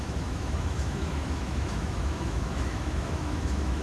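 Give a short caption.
Steady low rumble and hiss of an underground metro platform behind closed platform screen doors, with no train at the platform.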